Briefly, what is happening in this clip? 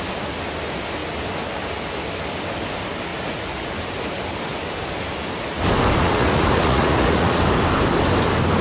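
Mountain creek water rushing over rocks, a steady hiss of running water.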